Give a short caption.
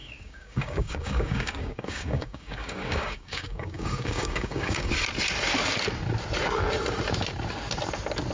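Close handling noise of a cable being pulled and fed along plastic interior trim and carpet.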